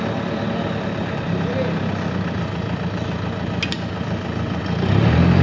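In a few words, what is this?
off-road vehicle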